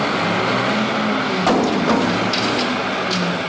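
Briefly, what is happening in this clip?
Mack front-loader garbage truck dumping a steel dumpster: the diesel engine revs to drive the hydraulic lift arms and drops in pitch, while the raised container bangs and clanks several times as it is emptied.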